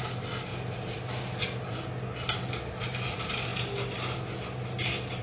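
Knife scraping around idlis in a stainless-steel idli mould plate to loosen them: faint scrapes and a few light clicks of the blade against the metal, over a steady low hum.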